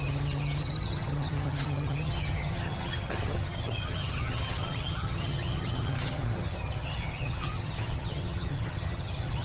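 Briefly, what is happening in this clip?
Outdoor rural background: birds chirping in short repeated calls over a steady low hum that wavers a little in pitch.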